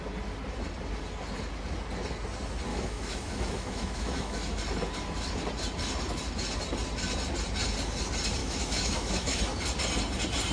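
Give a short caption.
InterCity Mk3 coaches of a push-pull train rolling past at moderate speed, the wheels clattering over rail joints in a steady run of clicks.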